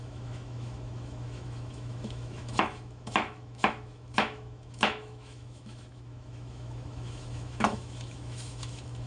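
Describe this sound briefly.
Chef's knife chopping bell peppers on a plastic cutting board: sharp knocks of the blade in short runs of a few strokes, with pauses between runs. A steady low hum runs underneath.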